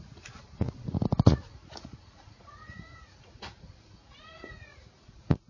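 A domestic cat meowing twice, two short calls that rise and fall, about halfway through and again near the end, in greeting at the door. Before that, a run of sharp knocks and clatter, densest and loudest about a second in, and one more knock at the very end.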